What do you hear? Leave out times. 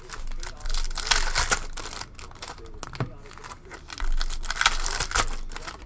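Foil trading card pack wrappers being torn open and crinkled by hand, in three bursts of ripping and rustling with quieter handling between.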